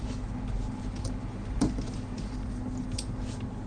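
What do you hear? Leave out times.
Small, sharp irregular clicks and ticks of a precision screwdriver working the tiny screws and metal parts of an iPhone 7 being taken apart, a few louder clicks among them. A steady low hum runs underneath.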